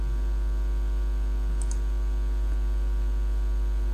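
Steady electrical mains hum with a stack of buzzing overtones. About two seconds in come two short, high ticks close together, a computer mouse click.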